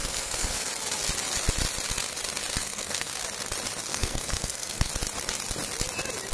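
Ground fountain fireworks (anar) hissing steadily as they spray sparks, with many sharp, irregular crackles and pops.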